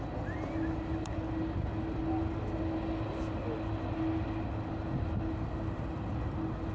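Airbus A330-200's General Electric CF6 turbofans at taxi power: a steady low rumble with a constant hum. A single sharp click about a second in.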